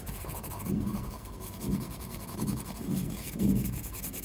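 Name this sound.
pencil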